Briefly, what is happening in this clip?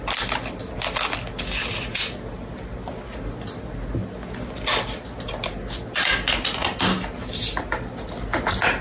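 Hands working with diamond painting drill bags and small plastic storage containers: plastic crinkling and tearing.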